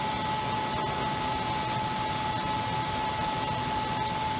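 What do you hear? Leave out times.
Hind attack helicopter in flight heard on board: a steady turbine whine with a high constant tone over the even rush of engines and rotor.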